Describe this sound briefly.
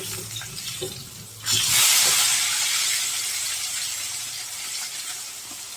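Fish pieces frying in hot oil in a kadhai, sizzling.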